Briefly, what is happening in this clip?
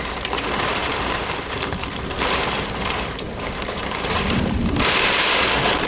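Heavy thunderstorm rain driven by gusting wind against a window, coming in loud surges.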